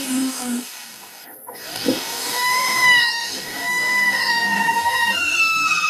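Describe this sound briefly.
Handheld electric power tool working pine boards: a loud, high motor whine whose pitch sags and recovers with the load, in several stretches separated by brief breaks.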